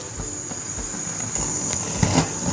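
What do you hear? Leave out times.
A few light metallic clicks and knocks as the pressure weight is set onto the vent pipe of an aluminium Euro pressure cooker lid, over a steady high-pitched whine.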